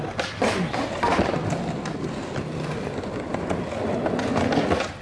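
Skateboard wheels rolling on asphalt, with several sharp clacks of the board hitting the ground.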